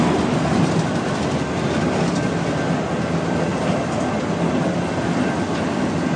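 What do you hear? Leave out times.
CSX freight train of autorack cars rolling past: a steady rumble of steel wheels on the rails.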